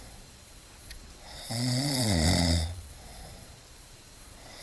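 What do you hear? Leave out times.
A sleeping man snoring.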